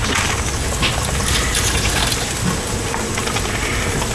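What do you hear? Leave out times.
Pet mice scurrying through wood-shaving bedding: light rustling with scattered small ticks and scratches, and a few sharper clicks.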